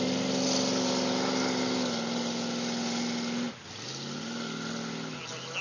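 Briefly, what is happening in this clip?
Race boat engine running at high revs with a steady note.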